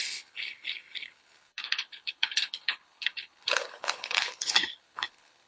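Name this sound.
kitchen utensils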